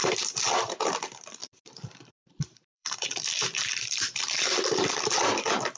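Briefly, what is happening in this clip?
Foil trading-card pack wrappers being torn open and crinkled by hand, in three long stretches separated by short pauses.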